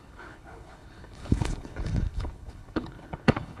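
A basketball on an outdoor asphalt court: a few scattered thuds and scuffs, the sharpest about three and a half seconds in.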